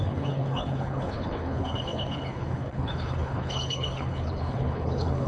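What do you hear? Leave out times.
A bald eagle pair calling back and forth in series of short, high-pitched chattering notes.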